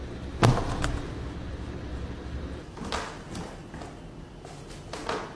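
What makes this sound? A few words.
thud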